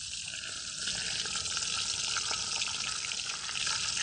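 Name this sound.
frying fish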